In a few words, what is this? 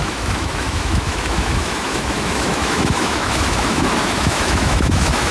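wind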